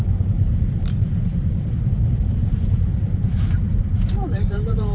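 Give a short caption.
Steady low rumble of road and engine noise inside a moving car's cabin.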